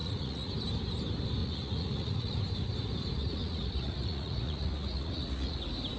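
A crowd of newly hatched ducklings and muscovy ducklings peeping all at once, a dense, continuous high chorus, over a steady low rumble.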